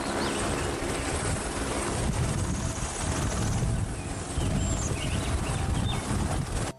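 Light helicopter running with its rotor turning: a steady turbine and rotor noise with a low, uneven beating. It cuts off abruptly just before the end.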